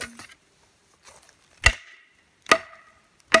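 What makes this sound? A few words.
hand saw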